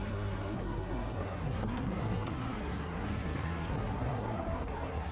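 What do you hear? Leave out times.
Loud, steady rush of wind and aircraft noise buffeting a helmet-mounted camera's microphone as a skydiver leaves an aircraft's open door and falls free.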